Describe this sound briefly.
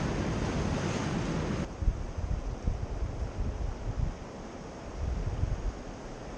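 Whitewater of a river rapid rushing loudly and steadily around a raft.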